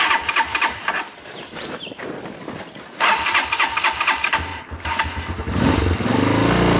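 Dual-sport motorcycle's electric starter cranking in two tries; on the second the engine catches about four and a half seconds in and settles into a steady idle.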